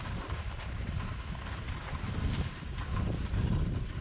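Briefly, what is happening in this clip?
Wind buffeting the microphone with a low rumble, over the steady hiss and scrape of skis sliding and turning on packed snow.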